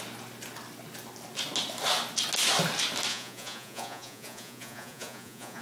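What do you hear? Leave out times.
A dog in a mesh muzzle eating from a stainless steel bowl.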